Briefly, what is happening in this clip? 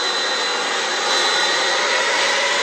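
Steady rush of wind on a phone's microphone, with a man's voice faintly heard beneath it.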